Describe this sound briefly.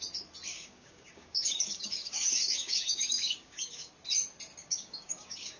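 A flock of caged lovebirds chattering.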